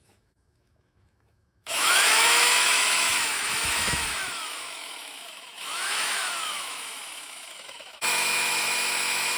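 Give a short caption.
Corded jigsaw cutting an opening in a plastic panel.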